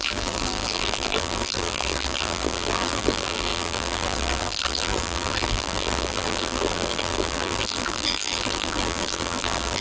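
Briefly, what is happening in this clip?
A person biting and chewing braised pork spare ribs held in the hands, with many sharp, irregular clicks and crunches of mouth on meat and bone.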